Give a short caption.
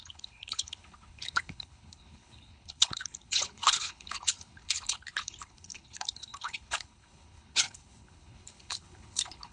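Water dripping and splashing in irregular bursts, with scattered clicks and clatter as food is handled by hand in a vessel of water.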